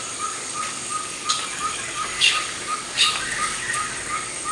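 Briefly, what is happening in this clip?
Costa Rican jungle ambience: birds calling.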